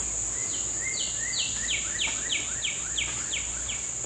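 Northern cardinal singing a run of downslurred whistled notes, about three a second, resuming about a second in after a short pause. Under it runs a steady high-pitched insect drone.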